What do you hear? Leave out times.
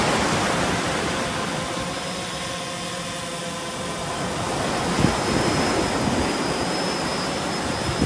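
Steady rushing noise of wind and surf at a beach, with a thin, steady high whine over it and a few low thumps.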